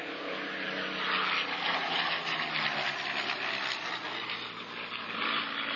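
Supermarine Spitfire's Rolls-Royce Merlin V12 piston engine droning steadily as the fighter flies a display pass, with a broad rushing swell in the middle of the pass.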